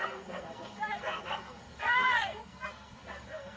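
A dog yipping, with its loudest call about one and a half seconds in: a high yelp that rises and falls in pitch over about half a second.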